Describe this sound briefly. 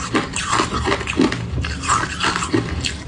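Hard frosted ice being bitten and chewed.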